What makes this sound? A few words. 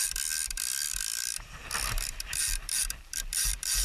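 fishing reel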